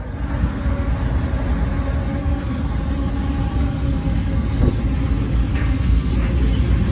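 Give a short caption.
Freight train passing close by, led by Union Pacific 7858.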